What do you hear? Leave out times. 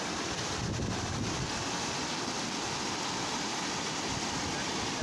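Brown floodwater of a river in spate pouring and foaming over a low concrete causeway: a steady, loud rushing noise.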